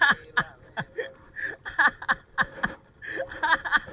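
A man laughing in a run of short bursts, several a second, with a brief break about three seconds in.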